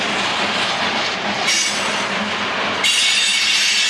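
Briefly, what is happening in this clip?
Freight cars of a long mixed freight train rolling past, a steady loud noise of steel wheels on rail.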